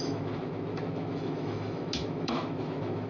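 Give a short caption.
A hammer driving 2-inch galvanized nails through pre-drilled holes into the box-jointed wooden corner of a beehive brood box.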